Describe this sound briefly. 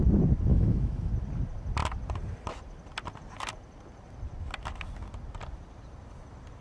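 Wind buffeting a handheld camera's microphone in gusts while someone walks across grass, the rumble swelling and easing.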